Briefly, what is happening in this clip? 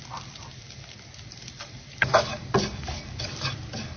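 Breadcrumbs toasting in olive oil in a nonstick frying pan: a faint sizzle, with a wooden spoon stirring and scraping them across the pan.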